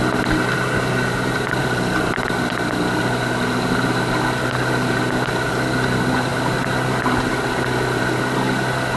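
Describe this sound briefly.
Boat motor running steadily at trolling speed, a constant hum.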